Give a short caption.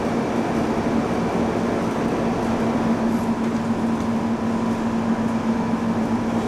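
Steady subway station background noise: a constant low mechanical hum under an even rushing haze.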